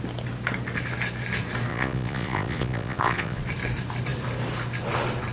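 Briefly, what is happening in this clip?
A toy poodle eating dry kibble from a bowl: faint, scattered crunches and clicks of kibble against the bowl.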